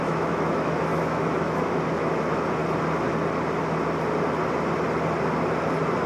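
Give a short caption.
Steady cabin noise of an Airbus A320-232 in flight: the whoosh of its IAE V2500 turbofan engines and the air rushing past the fuselage, heard from a window seat over the wing. A constant low drone runs under it.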